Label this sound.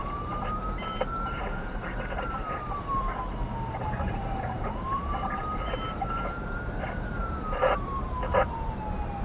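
siren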